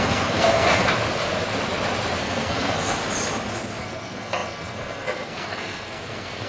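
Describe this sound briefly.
Freight train of tank wagons rolling past, its wheels clattering over rail joints.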